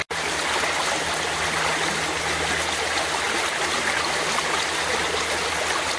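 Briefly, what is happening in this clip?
Fast-flowing forest stream running steadily, a dense even wash of water noise.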